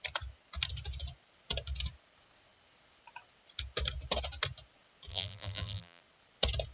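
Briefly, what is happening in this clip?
Typing on a computer keyboard.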